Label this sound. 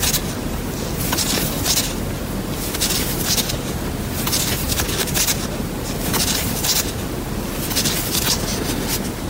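crochet hook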